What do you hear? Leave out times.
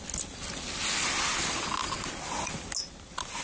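Hands mixing mashed boiled potato with chopped onion and carrot in a stainless steel bowl.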